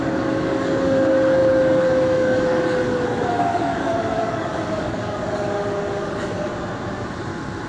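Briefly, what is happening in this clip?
Keihan electric commuter train rolling through its tunnel into the terminal platform: a steady rumble of wheels on the rails.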